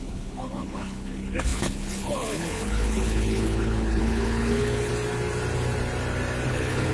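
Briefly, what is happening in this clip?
Outboard motor running hard as the boat speeds over choppy water, with the rush of wind and water.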